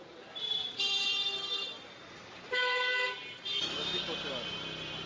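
Vehicle horns honking in street traffic: a blast of about a second starting about half a second in, then a shorter one near the middle. After them come a low motor hum and voices.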